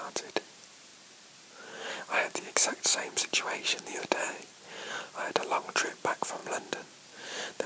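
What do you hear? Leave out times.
A man whispering, reading aloud in phrases with short pauses between them.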